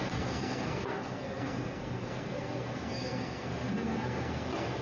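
A knife is chopping through a large king mackerel's neck to take off the head, with a few sharp knocks on the plastic cutting board, two of them close together near the end. A steady machine hum runs underneath.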